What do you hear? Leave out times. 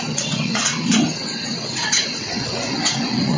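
Scattered light clicks and taps of metal being handled: a solar panel's metal frame being worked by gloved hands on a corrugated metal roof, over steady background noise.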